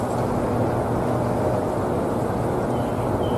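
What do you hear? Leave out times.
Gray tree frogs calling in the background.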